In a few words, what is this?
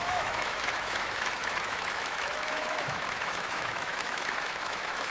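audience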